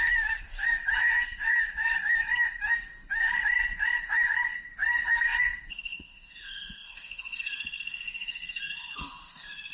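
Birds of paradise calling: rapid runs of loud repeated notes, about three or four a second, that stop about five and a half seconds in. A steady high insect drone remains after them.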